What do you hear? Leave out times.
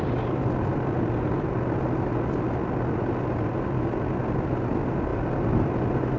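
Steady road noise heard from inside a car cruising at about 88 km/h: tyre rumble on the expressway with a constant low engine hum.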